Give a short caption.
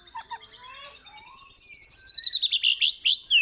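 White-rumped shama (murai batu) singing loudly in a string of varied phrases. Short sharp notes alternate with long, rapid trills that sweep down in pitch, separated by brief pauses.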